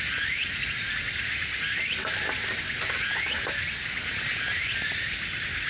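Insects calling steadily in the background, each call a short rising sweep that repeats about once a second. Over them, a few sharp crackles and snaps come from twigs burning in a small wood-gas camp stove, bunched in the middle.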